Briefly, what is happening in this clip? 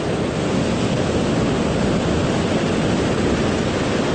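Ocean surf sound bed: a steady, even wash of waves, with no distinct breaks or crashes standing out.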